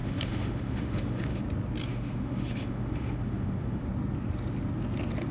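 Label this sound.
frog digging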